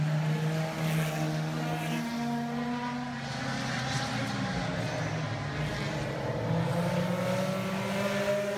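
A pack of front-wheel-drive compact race cars running laps together. Several engines sound at once at different pitches, rising and falling as the cars go by.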